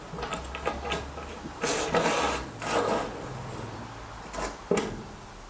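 Aluminium rip fence guide rail being slid along the front of a table saw onto loose bolts: metal scraping and rattling, with a sharp knock about five seconds in.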